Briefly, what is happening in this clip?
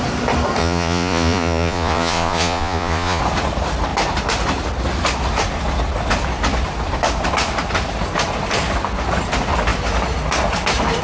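PeruRail diesel passenger train passing close by: a heavy low rumble.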